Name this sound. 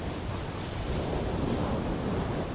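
ocean waves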